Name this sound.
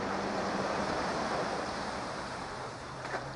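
vehicle engine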